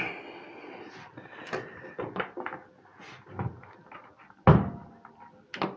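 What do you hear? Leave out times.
A water heater tank being manhandled through a narrow doorway: irregular knocks, bumps and scrapes against the door frame and walls.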